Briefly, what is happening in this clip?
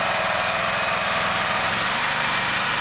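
Husqvarna riding lawn mower's engine running steadily as the mower is driven around.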